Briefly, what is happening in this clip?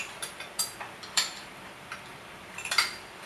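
Metal spoons clinking and scraping against plastic ice cream tubs and a ceramic bowl while people eat.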